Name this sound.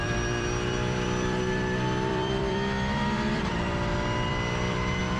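race car engine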